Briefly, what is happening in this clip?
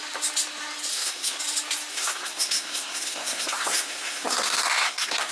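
Small wooden sticks knocking and clacking against each other and the bench as a stick-built log-cabin bird house is put together by hand, with some rubbing and shuffling of wood.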